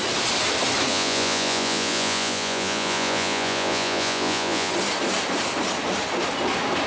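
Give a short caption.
Loaded coal hopper cars of a slow freight train rolling past with continuous wheel-on-rail noise.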